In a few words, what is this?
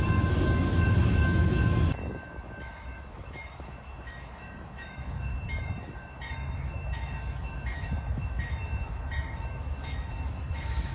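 freight train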